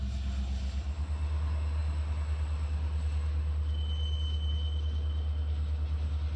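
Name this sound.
diesel locomotive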